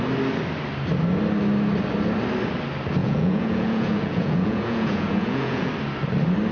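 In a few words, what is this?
tractor engine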